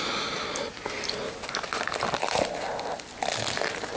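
Crackly crunching of someone biting into a burger served in a crusty bread roll, followed by chewing.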